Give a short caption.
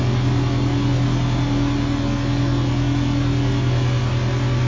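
Steady engine hum from the restoration company's service van, which has hoses run out.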